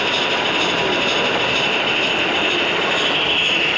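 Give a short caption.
A model steam locomotive pulling freight wagons running along a layout, giving a steady whirring hiss.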